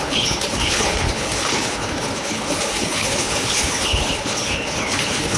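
Plastic bag crinkling and rustling on and off as it is handled.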